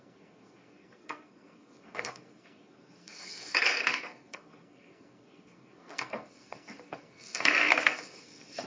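Lego Mindstorms NXT ball-sorting robot at work: two short bursts of whirring and rattling, about three and a half and seven and a half seconds in, as a ball rolls down the Lego ramp and an NXT motor turns to send it into its tray. Light plastic clicks and knocks come in between.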